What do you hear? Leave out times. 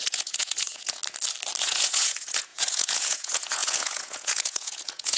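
Foil wrapper of a Panini Crown Royale hockey card pack crinkling and tearing as it is torn open and peeled back by hand, a dense, irregular crackle.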